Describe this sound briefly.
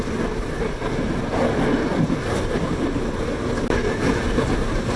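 Passenger train running along the line, heard from an open carriage doorway.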